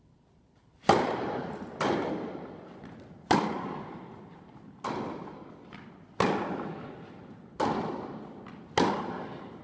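Tennis ball struck by rackets and bouncing on the court during a serve and rally: seven sharp knocks about a second or so apart, starting about a second in. Each knock rings on in a long echo through the indoor tennis hall.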